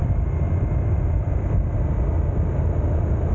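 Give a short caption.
Suzuki GSX-8S parallel-twin motorcycle engine running under way while the bike slows and shifts down from fourth to third gear, mixed with steady wind rumble on the microphone.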